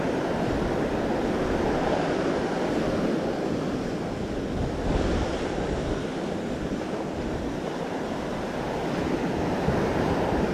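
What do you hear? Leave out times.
Ocean surf washing onto the beach.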